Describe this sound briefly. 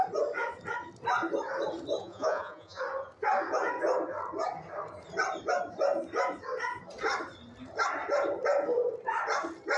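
Many dogs in neighbouring shelter kennels barking continuously, their barks overlapping.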